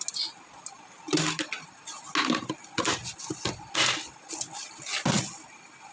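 Scattered light knocks and clicks, about ten in all at uneven spacing, with a few louder thuds about two, three and a half and five seconds in, as of kitchen utensils and cookware being handled.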